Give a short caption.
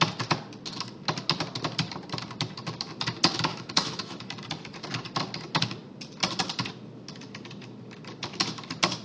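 Typing on a computer keyboard in quick runs of keystrokes.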